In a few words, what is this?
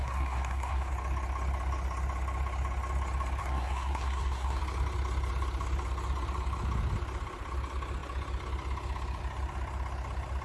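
truck engine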